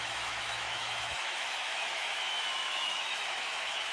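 Studio audience applauding steadily, with a low hum underneath that stops about one and a half seconds in.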